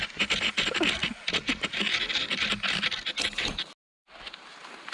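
Cross-country skis gliding and scraping along a groomed classic track on snow, with a rapid run of crunching clicks from the strides. The sound breaks off sharply about four seconds in, then the same scraping resumes more quietly.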